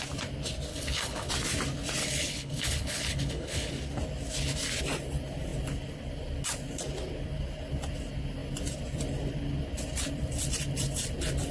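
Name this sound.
paper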